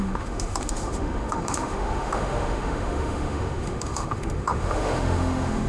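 Scattered light clicks and clinks of chopsticks and a spoon against a bowl while eating noodles, over a steady low background hum.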